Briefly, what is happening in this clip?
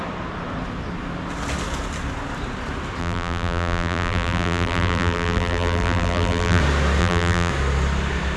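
Street traffic.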